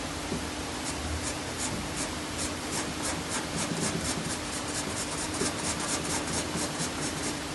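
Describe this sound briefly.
Graphite pencil hatching on drawing paper.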